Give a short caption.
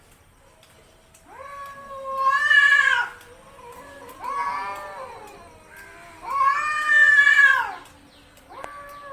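Cats yowling at each other in a territorial standoff: long, drawn-out wails that rise and fall.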